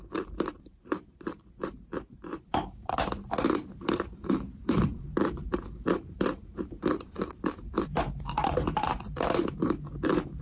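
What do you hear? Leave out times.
Close-miked biting and chewing of dry, crumbly white chalk.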